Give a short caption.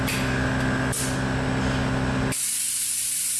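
An onboard air compressor runs with a steady hum and a few short clicks.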